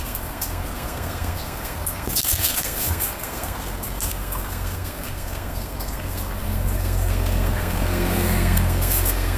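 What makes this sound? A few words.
paper and glue brush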